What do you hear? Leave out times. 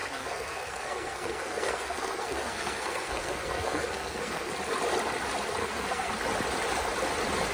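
Water rushing through a breach in a beaver dam as the pond drains, a steady rush with irregular louder swells and splashes as the gap is raked clear.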